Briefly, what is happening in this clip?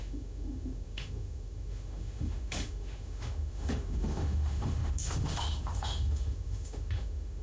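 Kittens moving about and playing.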